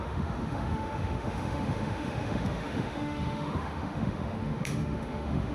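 Needle-nose pliers clicking as they work a small propeller onto a frog lure's wire: one click about four seconds in and a louder one near the end. A steady low rumble runs underneath.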